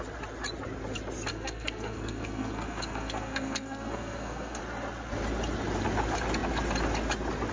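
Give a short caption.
Diesel engine of earthmoving machinery running steadily under a constant rattle of small clanks.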